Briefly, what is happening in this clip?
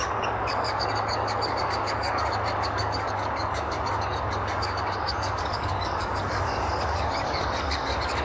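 Great spotted woodpecker chicks calling from inside the nest hole, a fine, rapid high chatter, with a few louder bird calls over it.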